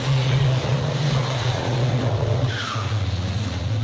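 Heavy diesel truck engine running with a loud, steady low drone.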